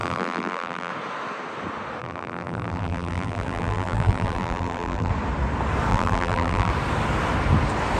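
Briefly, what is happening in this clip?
Wind rumbling on the microphone over the broad, steady roar of a British Airways Airbus A350 twin-jet on final approach.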